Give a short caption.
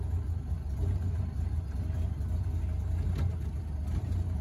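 Engine of a vintage car running steadily with a low drone as the car drives slowly, heard from inside the cab.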